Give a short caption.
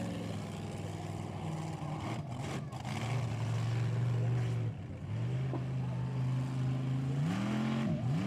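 Mega mud truck's engine revved hard again and again, its pitch sweeping up and down.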